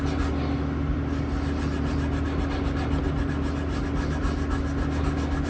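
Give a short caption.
Small strokes of an abrasive rubbed back and forth over the metal frets of a 5-string bass guitar, smoothing out file and tool marks. A constant low hum runs underneath.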